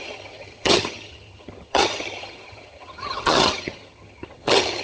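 Consumer multi-shot firework cake firing: aerial shells bang four times, about a second apart, each bang trailing off briefly, the third the loudest.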